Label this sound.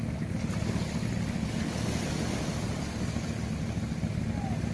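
waves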